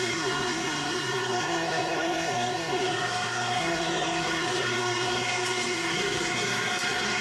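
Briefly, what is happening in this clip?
Selco V5-HD vertical baler's 15 HP hydraulic power unit running idle: a steady hum of several held tones, with scattered light ticks and clicks.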